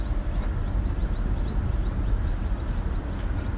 Sound effects > Animals
Bird sound. Record use iPhone 7 Plus smart phone 2025.11.21 14:54